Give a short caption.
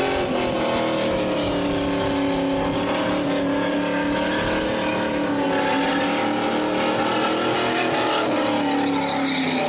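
Holden Commodore V8 held at high revs in a burnout, the rear tyres spinning and screeching against the pad. The revs drop and climb back again several times.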